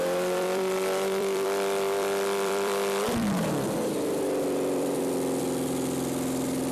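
Kawasaki KZ650 inline-four engine running loud through homemade stainless 4-into-2-into-1 headers and a baffled Cone Engineering reverse-cone muffler. The revs are held up and climb slowly, then drop sharply about three and a half seconds in as the throttle is let go, and the engine settles to a steady lower speed.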